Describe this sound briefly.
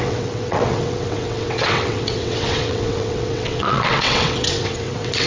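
Handling noises from a hairdressing mannequin head being turned and adjusted on its stand: scattered knocks and rustles.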